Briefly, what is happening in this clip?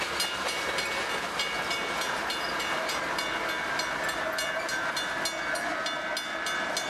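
A freight train's covered hopper cars rolling past close by.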